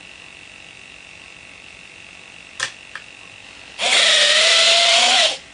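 A click about three seconds in, then a second later the electric retract units' motors whine steadily for about a second and a half as the two RC landing gear legs swing down to extended.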